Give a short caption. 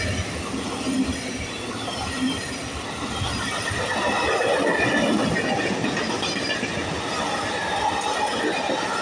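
Diesel-hauled freight train running through a station at speed: a long rake of flat wagons rumbling and rattling over the rails, with a high steady whine from the wheels over the noise.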